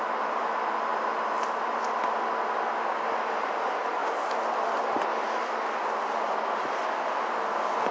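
Steady mechanical hum with a low, constant tone under an even noise, with a few faint clicks.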